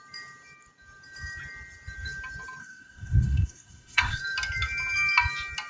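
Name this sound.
wind chime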